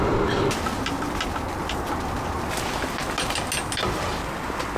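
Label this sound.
lantern clip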